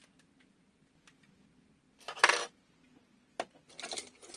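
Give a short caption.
Costume jewelry clinking and jangling as a hand rummages in a jar full of jewelry.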